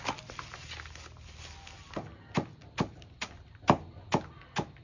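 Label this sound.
chopping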